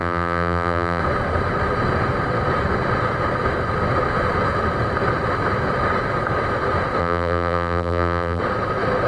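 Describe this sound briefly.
A steady mechanical drone with a few constant tones in it, unchanging throughout.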